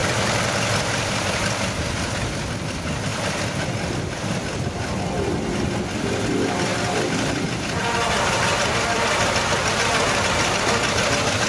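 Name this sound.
aircraft engine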